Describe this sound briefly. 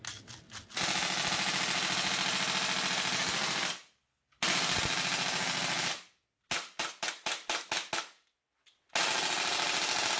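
VFC M27 airsoft rifle with a Daytona HPA gun kit firing long fully automatic bursts without BBs on oiled air, to run in the new mechanism. The rapid fire breaks off several times.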